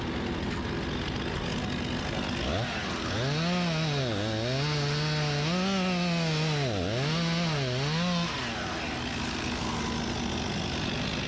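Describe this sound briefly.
Two-stroke chainsaw cutting walnut limbs.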